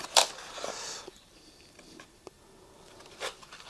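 Aerosol contact-cleaner spray hissing in a short burst of under a second, starting about half a second in, then a few faint clicks of handling.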